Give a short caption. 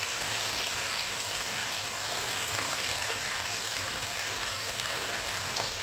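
White tofu cubes deep-frying in hot oil in a wok: a steady, even sizzle of bubbling oil.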